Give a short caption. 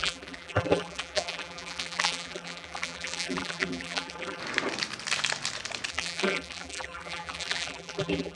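Chocolate wrappers crinkling and crackling as two people tear them open and unwrap small chocolates by hand, with a few soft thumps among the crackles.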